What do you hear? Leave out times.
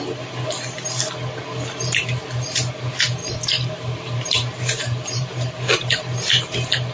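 Close-miked eating by hand: irregular wet mouth clicks and smacks of chewing rice and chicken curry, with fingers squishing rice on the plate. A low steady hum runs underneath.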